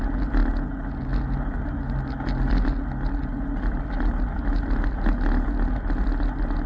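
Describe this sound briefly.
Off-road vehicle's engine running steadily as it drives along a dirt trail, with a constant low rumble.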